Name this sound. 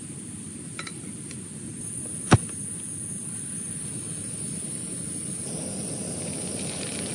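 rain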